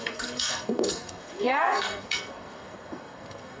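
A quick run of light clinks and clatter in the first second, like dishes and cutlery being handled, followed by a voice saying one short word.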